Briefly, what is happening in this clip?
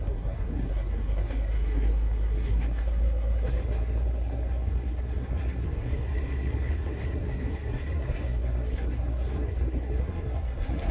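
Scania N230 bus heard on board while under way: a steady diesel rumble.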